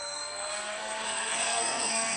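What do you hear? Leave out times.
Electric motor and propeller of a Super Bandit depron foam parkjet RC plane whining in flight as it passes.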